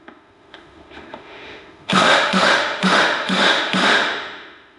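Hammer striking a punch to drive a stuck Bristol Hercules reduction gear out of its case. A few faint taps, then from about two seconds in five sharp metal blows roughly half a second apart, ringing after each.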